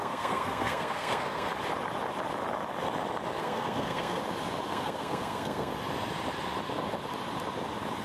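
Steady, even rushing drone of the ShinMaywa US-2 flying boat's four turboprop engines in flight, heard from far off.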